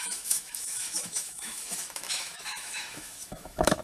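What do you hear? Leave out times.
Cardboard TV box being handled and its flaps pulled open: rustling and scraping of cardboard.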